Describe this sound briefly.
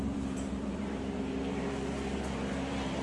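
Steady low drone of a helicopter's turbine engine and rotor running, a few even pitched tones over a constant hum.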